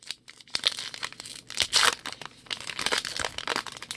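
Printed plastic wrapper of a baseball card pack crinkling in a dense run of sharp crackles as it is handled and opened. It begins just under a second in and is loudest about two seconds in.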